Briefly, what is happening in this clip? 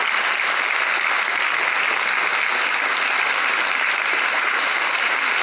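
Audience applauding steadily: continuous clapping with no break.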